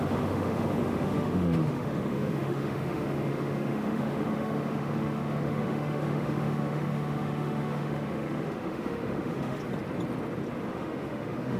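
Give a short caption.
1965 Morris Minor's four-cylinder A-series engine running steadily while driving, with road noise from the wet tarmac.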